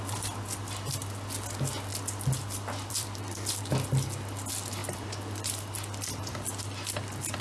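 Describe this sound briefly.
Hands squeezing and pressing raw chicken mince around a flat knife blade: sticky squelches and irregular small clicks and taps, over a steady low hum.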